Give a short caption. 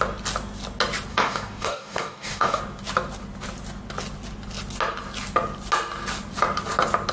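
Hand patting and pressing a lump of soft eba (cassava dough) into shape on a plastic plate.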